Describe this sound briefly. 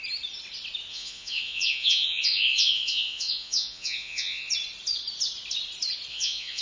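A chorus of small birds chirping and twittering, with rapid runs of high notes overlapping and going on without a break.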